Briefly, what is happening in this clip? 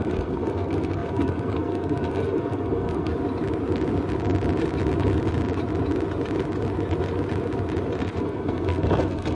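Bicycle riding on an asphalt trail, heard from a handlebar-mounted phone: steady tyre and wind rumble with a handful of sharp clicks and knocks from the bike over the bumpy pavement.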